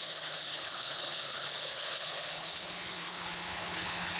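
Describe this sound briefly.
International Harvester pulling tractor's diesel engine revving hard while hooked to the sled.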